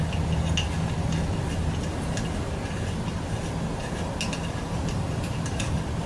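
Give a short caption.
Scattered light metallic clicks and taps of small cap screws being handled and started by hand in an aluminium stepper-motor mount.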